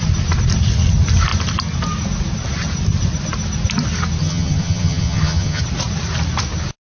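Outdoor ambience: insects droning in a steady high whine over a low rumble, with a few faint clicks. The sound drops out completely for a moment near the end.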